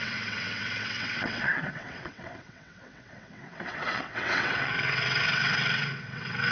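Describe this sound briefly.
V8 off-road race vehicle's engine revving hard and easing off as it runs a dirt slalom course.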